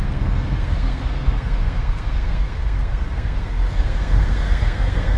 all the mornings of the ... - may 31 2013 fri